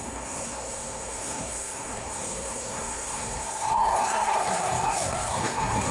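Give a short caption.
Loud, echoing ice-arena din during a skating routine.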